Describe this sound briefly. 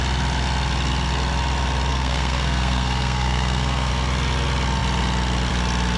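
Sonalika DI-35 tractor's three-cylinder diesel engine running steadily under load as it pulls a trolley heaped with sand through loose sand.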